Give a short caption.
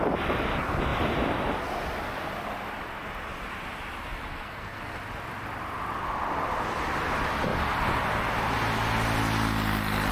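Road traffic noise: a steady rumble of cars on the road.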